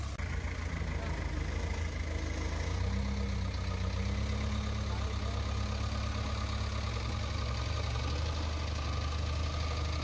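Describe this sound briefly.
JCB backhoe loader's diesel engine running at idle, a deep steady hum.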